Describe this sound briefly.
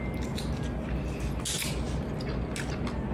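Close-miked chewing and wet mouth sounds of a person eating raw-fish kinilaw with rice, with many short smacks and clicks over a low steady hum.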